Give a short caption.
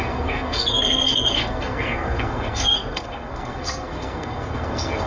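Canaries chirping.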